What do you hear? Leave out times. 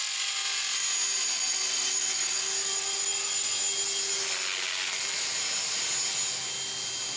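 Align T-REX 450SE v2 electric RC helicopter in flight: a steady high whine from its battery-powered electric motor and drive gears over the hum of the spinning rotor.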